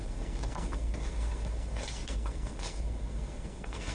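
Soft rustles and light clicks of a hardback book being opened and its pages handled, over a low steady hum.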